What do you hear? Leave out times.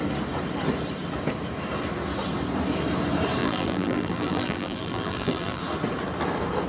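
GWR 4200-class 2-8-0 tank locomotive No. 4270 pulling a train out.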